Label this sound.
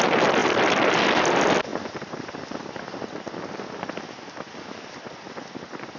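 wind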